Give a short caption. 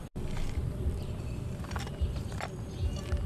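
A metal spoon stirring food in a bowl, with a few short clinks against the bowl.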